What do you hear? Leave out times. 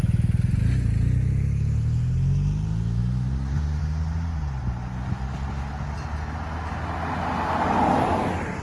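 Motorcycles riding past close by one after another, each a brief rise and fall of engine and tyre noise, over a steady low engine drone.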